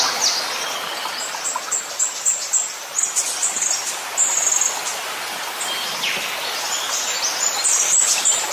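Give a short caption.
Young cucak rante songbird chirping and trilling in its cage.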